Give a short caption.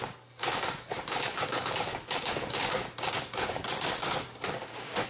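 Smith-Corona Electra C/T electric typewriter being typed on quickly.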